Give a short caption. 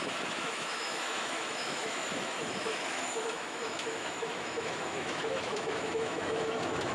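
Ride noise from inside a moving open-sided tour tram.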